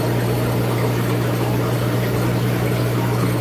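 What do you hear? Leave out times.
Fish-room aquarium equipment running: a steady low hum from air pumps with bubbling, trickling water from the tanks' air-driven filters.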